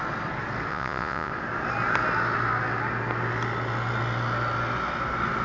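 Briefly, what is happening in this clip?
Road traffic: motor vehicle engines running steadily.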